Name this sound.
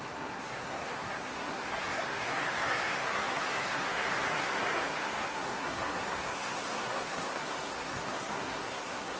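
background noise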